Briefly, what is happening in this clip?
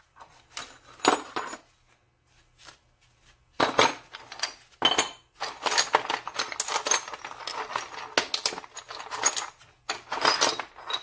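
Metal blocks and bar offcuts clattering and clinking against one another as hands dig through a plastic crate full of them.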